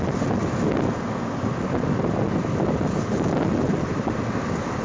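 Wind rushing in through the open windows of a moving car and buffeting the microphone: a loud, gusting rumble.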